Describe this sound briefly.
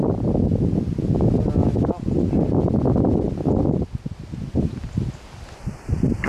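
Wind buffeting the microphone in an uneven low rumble.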